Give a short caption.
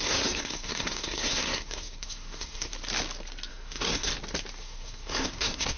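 Irregular crinkling and rustling of a plastic bait bag, with scattered scrapes and crunches of ice as hands work at the holes in the ice.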